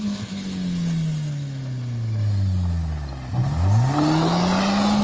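BMW E36 3 Series sedan's engine held at high revs while spinning on gravel; the revs fall away over about three seconds, then it is revved quickly back up and held, with loose gravel spraying from the spinning wheels, louder after the revs climb again.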